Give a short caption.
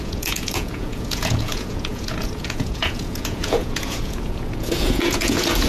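Bubble wrap crinkling as a wrapped parcel is handled and pressed down into a cardboard box.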